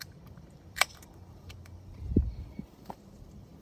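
Handling of an aluminium beer can and a drinking glass: a sharp click about a second in, a few lighter clicks, and a dull thump a little past the middle.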